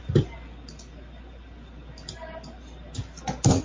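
A handful of separate clicks on a computer keyboard and mouse, spread out rather than steady typing, with the loudest click near the end.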